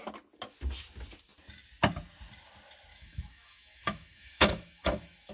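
Scattered knocks and clicks of a garbage disposal's metal mounting ring being pushed up and turned against the sink's mounting assembly, with the mounting lugs catching as it engages. The loudest knocks come about one and a half seconds in and again near the end.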